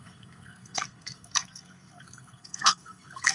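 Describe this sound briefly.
Water dripping and splashing off a cast net as it is lifted out of the water: a handful of separate drips and small splashes over a faint background hiss.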